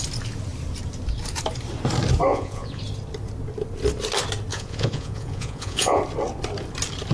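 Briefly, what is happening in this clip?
Keys jangling while the hatch of an RV's exterior power-cord compartment is shut and locked with a key, with a few sharp knocks and clicks.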